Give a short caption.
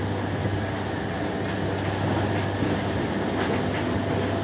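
Heavy machinery of a sugar factory's cane unloading yard running steadily: a constant low hum with a few steady tones above it and occasional faint clinks.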